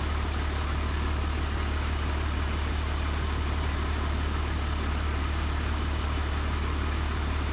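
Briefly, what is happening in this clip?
An engine idling steadily, a deep, even hum with no change in speed.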